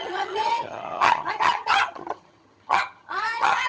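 Small Chihuahuas yapping in a run of short, high barks starting about a second in, with a brief pause midway. They are barking at a customer who means to take goods without paying.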